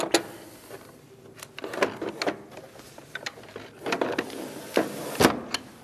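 A vinyl double-hung window sash being handled in its frame: clicks and knocks with short sliding rubs as the sash is worked loose and lifted out. The loudest knock comes about five and a half seconds in.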